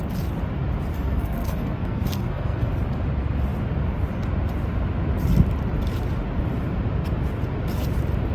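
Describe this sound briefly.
Steady low roar of the Niagara River's rushing water.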